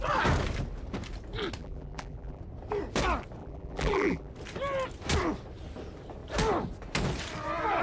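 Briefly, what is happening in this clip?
Close-quarters fistfight.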